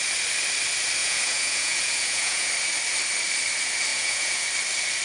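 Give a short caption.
Homemade electric-motor-driven band sawmill running steadily, its motor and band blade giving a continuous high whine.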